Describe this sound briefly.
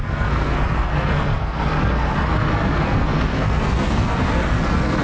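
Street traffic noise with a motor vehicle engine running steadily close by, a low steady hum under a loud even rush.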